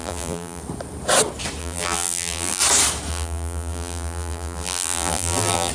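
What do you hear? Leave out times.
Soft scuffs and rustles from a person moving about and handling things, in a few short bursts.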